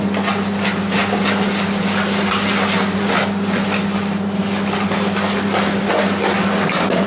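Fork stirring eggs into flour in a mixing bowl: faint, irregular scraping and tapping against the bowl, over a steady low hum.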